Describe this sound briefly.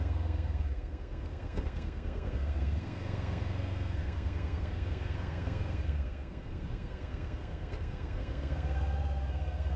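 Kawasaki Ninja 250's parallel-twin engine under way.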